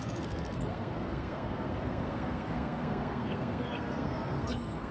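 Steady city street traffic noise as a double-decker bus drives by, cutting off suddenly near the end.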